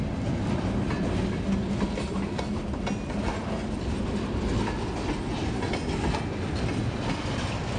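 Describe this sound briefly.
Portland & Western freight train's boxcars and covered hoppers rolling past: a steady rumble of steel wheels on rail, with repeated clicks and clacks as the wheel trucks go over the track.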